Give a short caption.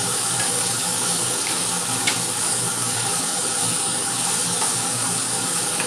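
Vegetables sizzling steadily in a hot frying pan as they are stir-fried with a wooden spatula, with a few sharp clicks of the spatula against the pan.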